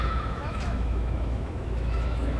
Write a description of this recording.
football world championship 2010, kids playing football in a sandlot, the city, the country & me: july 3, 2010